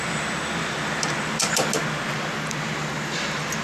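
Two sharp metallic clicks about one and a half seconds in, close together, from hand work on the outdoor unit's power terminal block as the supply wires are moved. A steady low machinery hum runs underneath.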